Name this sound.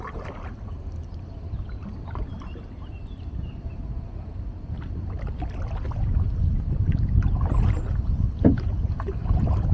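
kayak paddle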